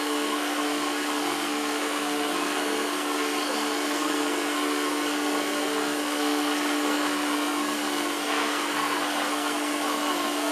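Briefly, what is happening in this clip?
JCUT-1330H CNC wood router running, its spindle giving a steady whine over constant machine noise.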